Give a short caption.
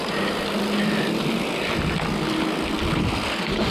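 Mountain bike riding down a rocky, stony trail: tyres rolling over loose stone, with many short clicks and knocks from the bike rattling, and wind rumbling on the microphone.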